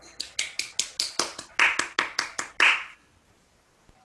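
A single person's hands clapping in a quick, even rhythm of about five claps a second, which stops about three seconds in.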